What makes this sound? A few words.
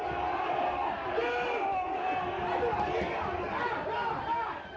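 crowd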